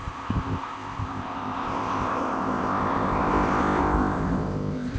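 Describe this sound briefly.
A car passing along the street.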